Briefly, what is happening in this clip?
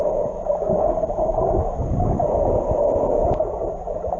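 Muffled underwater sound from a GoPro dipped below the sea surface while snorkelling.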